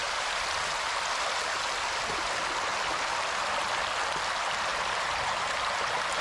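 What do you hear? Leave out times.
Flowing water making a steady, even rush with no breaks.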